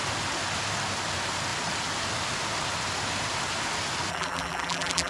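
Water cascading into a natural rock pool below a small waterfall: a steady, even rush.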